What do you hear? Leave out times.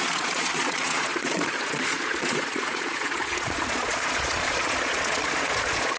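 Water rushing steadily down the sluice of a running Keene Mini Max high banker.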